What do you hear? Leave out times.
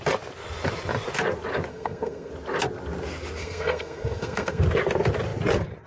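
Driver's door of a 1996 Chevrolet Silverado pickup being opened and shut, with a string of clicks and knocks from inside the cab as the dash controls are worked.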